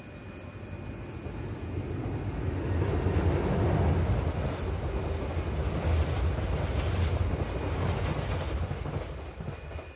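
Mugunghwa-ho passenger train passing close by: a locomotive-hauled train's rumble and rail noise swelling over the first four seconds as it approaches. The coaches run past with repeated wheel clicks, and the sound falls away quickly near the end as the last car goes.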